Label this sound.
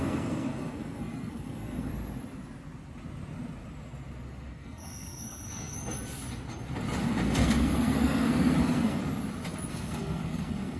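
garbage truck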